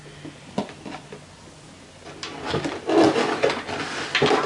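Cardboard toy packaging being handled and pulled open: a few light taps at first, then dense rustling, scraping and knocking that grows louder from about halfway through.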